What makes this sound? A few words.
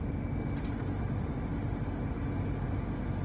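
bus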